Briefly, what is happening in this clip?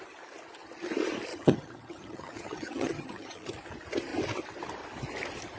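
Choppy sea water sloshing and splashing against a small boat's hull in irregular surges, with wind buffeting the microphone.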